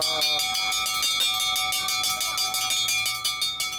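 A bell rung rapidly at a game booth, about five strokes a second with a sustained ring between them, signalling a prize win.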